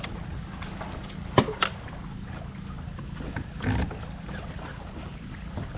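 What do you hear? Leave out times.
Steady low rumble of wind on the microphone, with a few short knocks.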